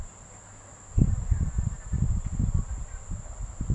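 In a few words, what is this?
crocheting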